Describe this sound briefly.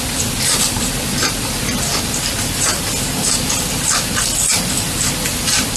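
Close-miked chewing of crunchy churros.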